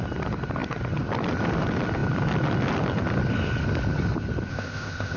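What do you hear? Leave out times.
A moving road vehicle, heard as a steady low rumble of engine and road noise with wind buffeting the microphone, and a thin steady whine running through it.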